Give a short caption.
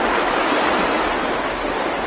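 Shallow river water rushing steadily over rock, with a few soft low thumps.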